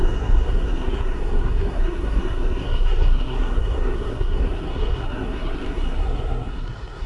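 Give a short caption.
A 6x6 expedition truck's diesel engine running at road speed, with tyres on the gravel road, heard inside the cab as a steady, loud rumble.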